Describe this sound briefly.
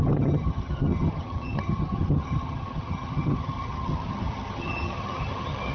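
Metra bilevel commuter coaches rolling past the platform as the train brakes into the station: wheels clicking over rail joints with a steady high squeal.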